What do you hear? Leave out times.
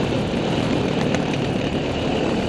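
Off-road motorcycle engine running while riding a dirt track, mixed with steady wind noise on the helmet camera.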